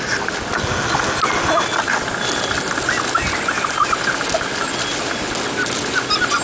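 Corgi puppies moving about on pea gravel: small stones clicking and shifting under their paws, with scattered short, faint high squeaks.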